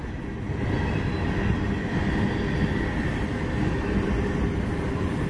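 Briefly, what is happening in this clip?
Freight train of tank cars and covered hoppers rolling past close by: a steady rumble of steel wheels on the rails, with a faint high-pitched squeal from the wheels.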